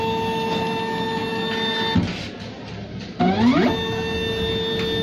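Redsail vinyl plot cutter's carriage motor driving the cutting head along its rail: a steady whine that stops with a knock about two seconds in. It then starts again, rising quickly in pitch, runs steadily for about two more seconds and stops with another knock.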